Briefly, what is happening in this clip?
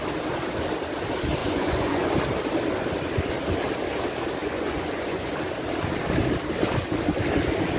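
Red Sea waves breaking and washing over a rock revetment, with strong wind buffeting the microphone.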